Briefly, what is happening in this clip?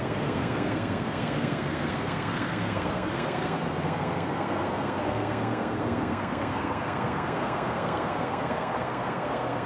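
Steady city road traffic: cars running and passing.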